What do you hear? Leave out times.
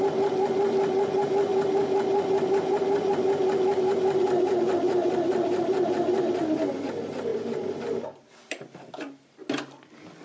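Janome 725s electric sewing machine running steadily as it sews a single row of stay stitching along a fabric edge.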